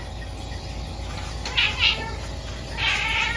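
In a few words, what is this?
cat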